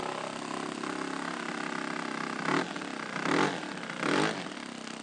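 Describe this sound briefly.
Demoiselle aircraft's small engine running steadily in flight.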